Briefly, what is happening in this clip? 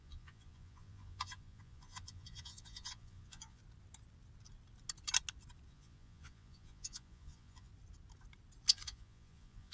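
Small steel parts of a mortise door lock clicking and tapping as they are handled and fitted back into the lock case.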